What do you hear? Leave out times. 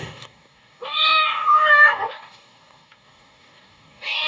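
Domestic cat meowing over and over, about fourteen separate meows with silence between.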